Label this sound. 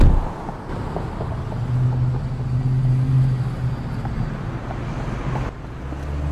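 road traffic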